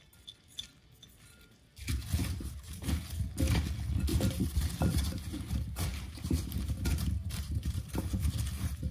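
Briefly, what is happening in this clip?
Cauliflower florets being tossed by hand in a glass mixing bowl.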